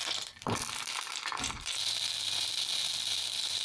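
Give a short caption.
Meat-free sausages frying in olive oil in a non-stick pan.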